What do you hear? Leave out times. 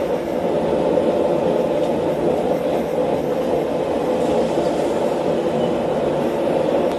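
Steady rushing noise of a running forge, even and unbroken.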